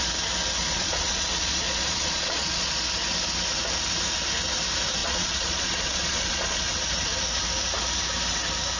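Vintage circular sock-knitting machine running at speed, its needles and cams making a steady, high hissing whir with a few faint ticks.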